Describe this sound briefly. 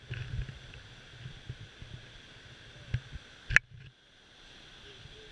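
Knocks, bumps and rumbling handling noise as a solo slalom canoe is carried and moved along a rocky bank.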